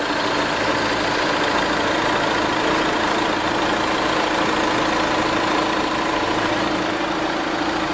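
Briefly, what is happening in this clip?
Renault Master van's diesel engine idling steadily, heard close with the bonnet open.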